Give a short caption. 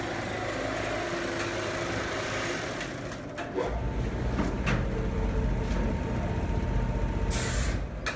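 Bühler flour bag-filling machine and bag conveyor running: loud steady machine noise that switches between long spells of hissing and spells of low rumbling as sacks are filled, with a few sharp clanks.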